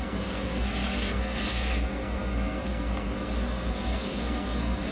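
A nearly dry felt-tip marker scratching and rubbing as it draws a curved line, with the scratchiest stroke about one to two seconds in, over a steady low room hum.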